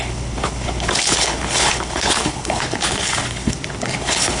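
Glossy gift-wrap paper crinkling and rustling as a toddler pulls at it, with a faint scatter of irregular crackles.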